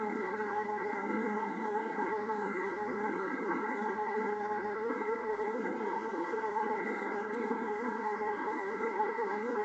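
Steady, dense drone of several sustained tones layered over a rushing hiss, unchanging throughout: a computer-processed field recording of a building's ventilation system, played as a sound-art piece.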